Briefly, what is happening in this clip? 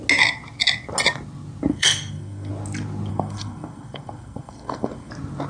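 A person chewing and crunching crisp raw lettuce and herb leaves, a continuous run of small sharp crunches.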